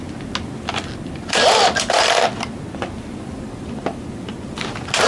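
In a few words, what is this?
twist tie machine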